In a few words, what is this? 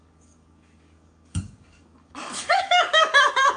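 laughter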